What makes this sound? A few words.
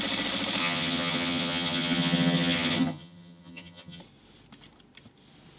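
sewing machine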